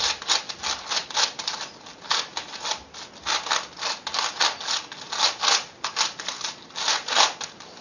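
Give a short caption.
A V-Cube 7 (7x7x7 twisty puzzle) being turned by hand: rapid, irregular clicking and clacking of its plastic layers, in flurries with short lulls now and then.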